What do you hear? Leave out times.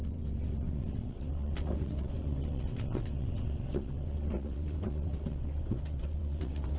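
Double-decker bus engine and transmission heard from on board: a steady low running hum.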